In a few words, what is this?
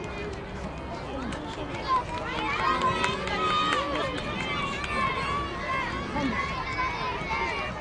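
crowd chatter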